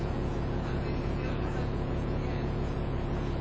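Dennis Trident 2 double-decker bus engine idling, heard inside the passenger saloon: a steady hum with an even low throb.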